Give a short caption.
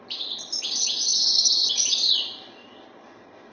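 European goldfinch singing.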